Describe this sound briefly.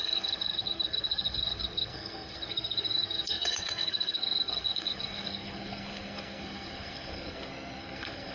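Insects chirping outside in repeated pulsed trills, with occasional sharp clinks and taps from chopsticks and a glass of iced drink.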